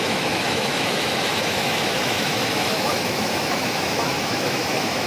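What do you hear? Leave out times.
Stream water rushing steadily over rocks, whitewater rapids churning through a narrow rock channel.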